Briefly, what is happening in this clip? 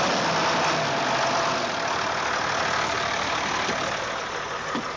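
John Deere 4240's six-cylinder turbo diesel idling steadily shortly after a cold start near freezing, with no block heater, starting fluid or glow plugs.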